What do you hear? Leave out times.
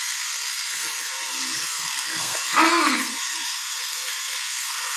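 Rotating electric toothbrush running steadily in the mouth, its motor buzz mixed with the hiss of bristles scrubbing the teeth.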